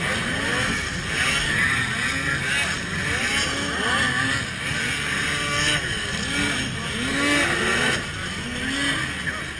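Several two-stroke racing snowmobiles revving hard as they race over the jumps. Their engine pitch rises and falls again and again in overlapping sweeps, over a steady hiss.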